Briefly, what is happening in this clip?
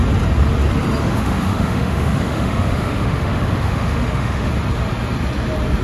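Street traffic with city buses and cars passing: a steady engine rumble and tyre hiss on a wet, slushy road.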